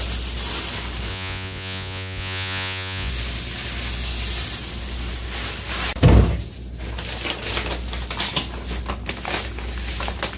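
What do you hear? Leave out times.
Rustling and crinkling of cut napa cabbage, chives and plastic gloves as seasoning is poured on and the geotjeori (fresh kimchi) is tossed by hand in a stainless-steel bowl.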